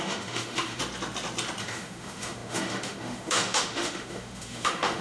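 Laundry being washed by hand in a plastic tub of soapy water: wet clothes sloshing and squelching in irregular strokes, loudest about three and a half seconds in.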